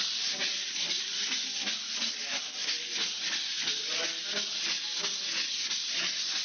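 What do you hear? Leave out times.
Dry CUMI sandpaper rubbed by hand over dried wall putty: a continuous scratchy hiss made of quick back-and-forth strokes. This is the sanding that levels the putty coats smooth before primer.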